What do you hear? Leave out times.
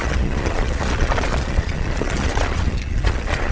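Mountain bike descending a dirt singletrack at speed: wind buffeting the microphone with a heavy rumble, tyres running over dirt, and frequent sharp clicks and rattles from the bike over bumps.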